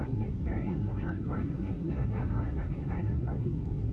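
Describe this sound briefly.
Jet airliner heard from inside the cabin while taxiing: a steady low engine rumble with a constant hum, and indistinct voices over it.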